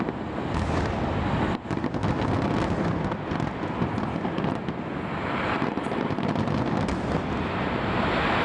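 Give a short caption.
Fireworks display: aerial shells bursting in quick succession, a near-continuous stream of bangs and crackle.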